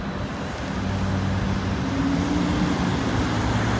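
Steady street noise with a motor vehicle's engine hum that comes in about a second in and grows louder.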